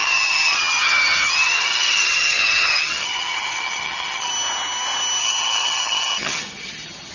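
Small electric air pump inflating an inflatable sleeping pad: a high motor whine that wavers and dips in pitch, then holds steady and cuts off suddenly about six seconds in. A faint low hum is left after it stops.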